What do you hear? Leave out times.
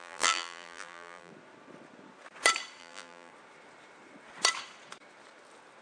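A fastpitch softball bat hitting soft-tossed softballs.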